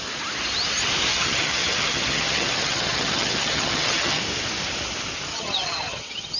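Small model-aircraft jet turbine (a size-60 unit of about 13 lb thrust) running, a steady rushing hiss of exhaust with a very high, thin whine over it. Near the end the rush thins and the high whine slowly sinks in pitch.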